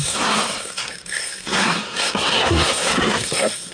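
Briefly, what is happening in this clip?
Fishing reel ratcheting and being cranked in irregular spurts while a hooked lake trout pulls against the line.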